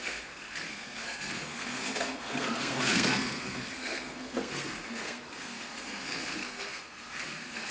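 Slot car with a Fly 911 chassis and Avant boxer electric motor lapping a wooden track: the motor whine and the tyres and pickup braids on the track swell and fade as it passes, loudest about three seconds in.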